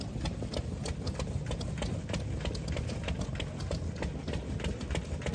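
Old single-cylinder stationary farm engine running steadily at a slow idle, each firing stroke a sharp beat, about three a second, over a low rumble.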